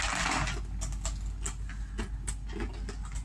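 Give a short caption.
Chewing and crunching of a milk-chocolate-covered potato chip: quiet, scattered short crackles.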